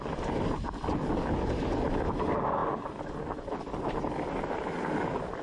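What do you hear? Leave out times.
Fat bike riding over snow and ice: the 4.5-inch tyres rumbling on the trail, with wind buffeting the microphone.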